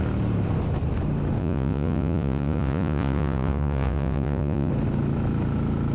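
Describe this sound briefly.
Harley-Davidson Ultra Classic's V-twin engine and loud exhaust under way on the road, with wind noise.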